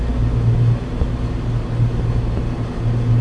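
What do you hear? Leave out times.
A steady low hum with no speech over it.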